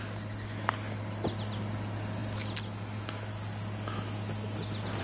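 Steady high-pitched chorus of insects, crickets or the like, trilling without a break, over a faint low steady hum.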